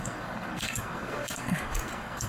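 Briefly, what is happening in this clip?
Typing on a computer keyboard: slow, irregular single keystrokes with short pauses between them.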